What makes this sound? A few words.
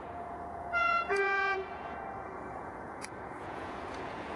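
train horn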